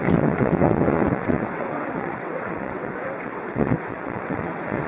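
Wind buffeting the camera's microphone in uneven gusts, strongest between about half a second and one and a half seconds in.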